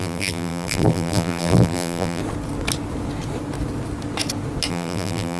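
Small hand cutters snipping into the Lytro camera's rubber-covered case: a few faint, sharp snips and clicks, the strongest about a second in and near two seconds, then lighter clicks of the camera being handled.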